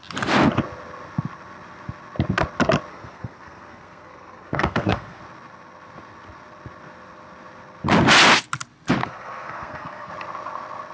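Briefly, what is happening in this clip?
Irregular sharp knocks and clicks, about ten of them, loud and sudden.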